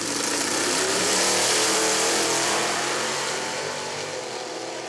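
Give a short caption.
Drag-racing car engines running at the staging lanes, steady with some revving.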